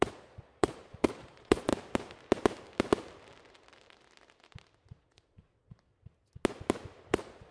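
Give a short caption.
Fireworks cake firing in volleys.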